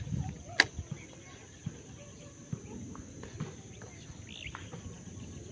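Steady high insect drone with a short falling bird chirp about five seconds in. A sharp click about a second in and a few light taps come from handling the fishing rod and lure.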